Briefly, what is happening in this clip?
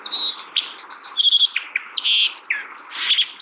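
White-throated dipper calling: a long, rapid string of varied high chirps, short trills and quick down-sweeping notes, over a steady rushing background noise.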